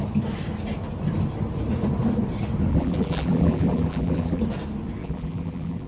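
Suburban electric train running along the track: a steady low rumble with scattered light clicks from the wheels.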